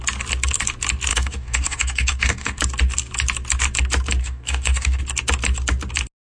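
Rapid typing on a computer keyboard, a quick run of many keystrokes a second that stops about six seconds in.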